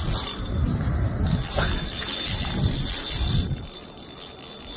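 Spinning reel being cranked to wind in line against a hooked fish pulling hard on the bent rod, its gears whirring, over a pulsing low rumble that eases off about four seconds in.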